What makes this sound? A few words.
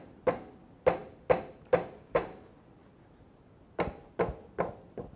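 mallet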